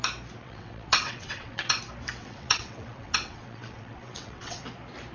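Eating utensils (chopsticks, spoons and forks) tapping and clinking against bowls and plates at a meal: scattered light clicks, most of them in the first three seconds and fainter after.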